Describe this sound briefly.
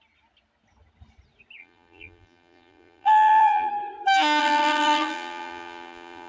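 Birds chirping.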